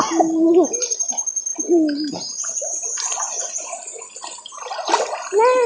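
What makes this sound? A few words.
water splashing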